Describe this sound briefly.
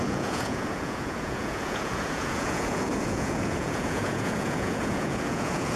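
Sea surf breaking and washing on the shore, with wind buffeting the microphone, a steady loud rush.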